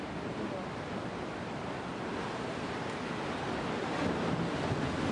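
Ocean surf washing against shoreline rocks: a steady rush of breaking water that swells a little louder in the second half.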